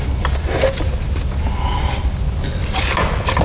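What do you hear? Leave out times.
Gloved hands working in an open engine bay: scattered light clicks, scrapes and rustles of handling.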